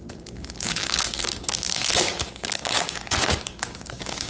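Crinkly wrapper of a hockey card pack being handled and torn open, with irregular crackling and rustling for a few seconds.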